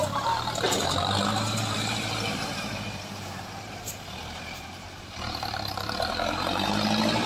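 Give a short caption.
Tractor diesel engine of a tractor-mounted front-end loader running and revving as the loader works.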